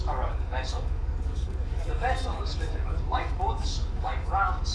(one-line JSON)
{"title": "Oban, UK - Ferry from Oban to Craignure", "date": "2016-09-19 11:01:00", "description": "Safety announcements in English and Gaelic on the ferry from Oban to Craignure (Mull), with some background chatter. Recorded on a Sony PCM-M10.", "latitude": "56.41", "longitude": "-5.48", "altitude": "5", "timezone": "Europe/London"}